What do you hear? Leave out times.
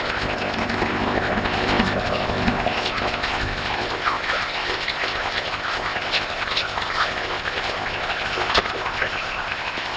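Water running steadily through a Gold Hog sampling sluice, rushing and gurgling over the mat.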